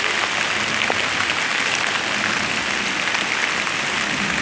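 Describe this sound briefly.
Steady rain falling on the leaves of the forest canopy: an even hiss full of many small, separate drop ticks.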